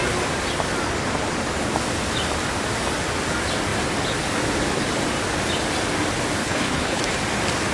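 Steady outdoor ambience, an even hiss-like background noise, with a few faint bird chirps and a couple of light clicks.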